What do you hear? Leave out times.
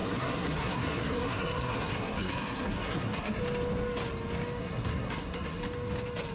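Case IH Puma 200 CVX tractor's 6.7-litre six-cylinder diesel running with a Claas Quadrant 5200 large square baler working behind it: a steady machine drone with a hum that wavers in a regular beat and light knocks at regular intervals.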